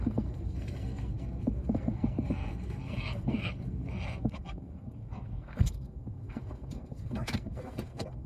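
Handling noises in a boat: scattered light clicks, knocks and scrapes as a freshly landed fish is worked on, with a sharper knock about five and a half seconds in, over a steady low rumble.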